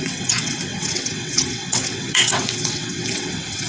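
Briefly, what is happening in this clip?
A fork stirring and mashing guacamole in a baking dish: soft wet squishing.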